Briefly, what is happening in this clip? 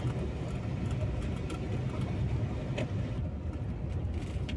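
Car running and tyre rumble heard from inside the cabin while driving slowly along a town street, with a few sharp knocks over the rough road surface.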